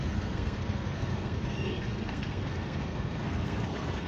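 Steady low hum of a motor vehicle engine running, under a constant outdoor noise haze.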